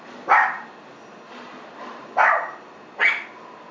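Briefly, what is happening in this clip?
A dog barking.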